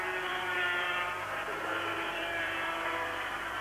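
Two-stroke 500cc Grand Prix racing motorcycle engines running at high revs on the circuit, a steady, buzzing engine note that shifts a little in pitch.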